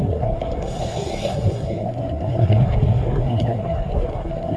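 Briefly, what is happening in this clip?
A diver's scuba regulator breathing heard underwater.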